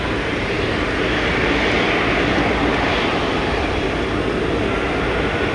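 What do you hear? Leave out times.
Rolls-Royce Trent 1000 turbofans of a Boeing 787-8 airliner on final approach, a steady jet rumble and hiss that swells slightly as it draws closer, with a faint whine in the later part.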